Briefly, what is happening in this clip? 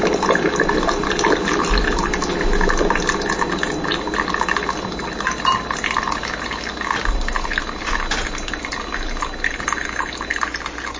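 Ninja Hot and Cold Brewed System trickling concentrated specialty-brew coffee into a glass cup, the stream thinning and fading as the brew finishes.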